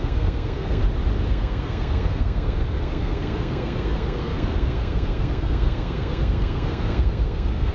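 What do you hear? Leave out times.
Ocean surf breaking on the beach in leftover typhoon swell, choppy under an onshore wind, with the wind rumbling on the microphone: a steady rushing noise with no let-up and no distinct events.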